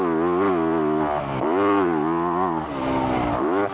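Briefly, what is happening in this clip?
Motocross bike engine revving up and dropping off over and over as the rider works the throttle and gears around the track.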